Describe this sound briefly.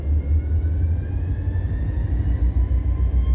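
EMD SD40-2 diesel-electric locomotive under power, heard from inside the cab.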